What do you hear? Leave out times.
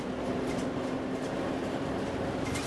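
Cummins M11 straight-six diesel of a Dennis Dragon double-decker bus, heard beside its radiator, running under load through its Voith DIWA automatic gearbox.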